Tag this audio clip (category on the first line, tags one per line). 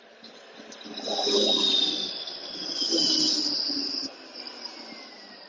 Sound effects > Vehicles
city
Tram
urban